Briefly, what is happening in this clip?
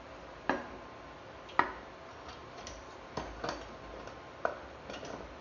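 Metal parts clinking and knocking at a mini bike's front wheel hub as the brake drum, washer and wheel are handled and lined up between the forks: scattered single clinks.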